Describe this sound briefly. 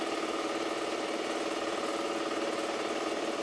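Super 8 film projector running: a steady motor hum with a fast, even clatter of the film transport.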